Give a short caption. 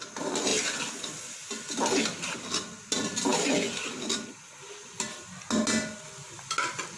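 Spoon stirring boiled chickpeas through sizzling onion masala in a metal cooking pot.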